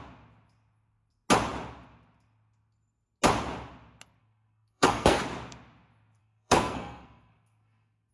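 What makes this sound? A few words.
pistol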